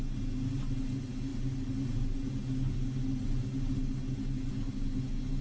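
A low, steady rumbling drone.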